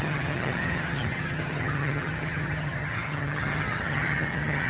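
Crows cawing, most clearly in the second half, over a steady low hum.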